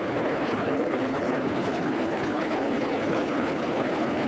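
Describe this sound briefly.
A pack of dirt modified race cars' engines running hard together, a loud, continuous, unbroken roar heard from the grandstand inside an enclosed arena.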